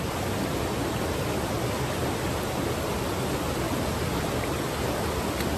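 A mountain stream rushing over boulders and a small cascade: a steady, even rush of water.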